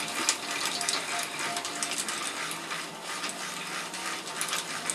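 Irregular light metallic clicks and clinks of parts and tools being handled during an engine installation, over a faint steady hum.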